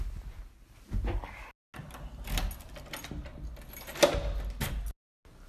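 A door being unlocked and opened: handling thumps and rattles, with a sharp metallic latch click about three and a half seconds in, the loudest sound. The sound cuts to dead silence twice, briefly.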